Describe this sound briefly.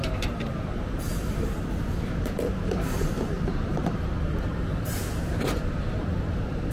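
Steady rumble of road traffic.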